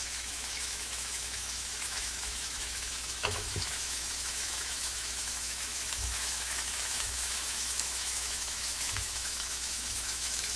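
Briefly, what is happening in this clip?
Thick slices of pork belly sizzling steadily in a frying pan, with a few light metal clicks from the tongs and scissors handling the meat.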